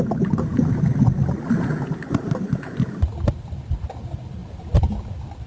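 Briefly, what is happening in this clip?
Water sloshing and gurgling around an underwater camera held just under the sea surface on a landing-net pole, swelling and falling with the waves, with many sharp clicks and knocks.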